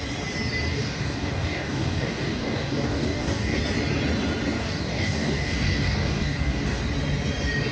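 Intermodal freight train passing close by: container cars rolling over the rails in a steady loud rumble, with a faint high ringing tone from the wheels over it.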